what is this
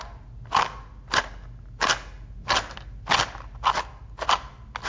Sound effects > Objects / House appliances
large matchbox sound collection
Many sounds produced by a large matchbox through shaking, rattling etc. Recorded with Zoom H2.
matchbox, matchsticks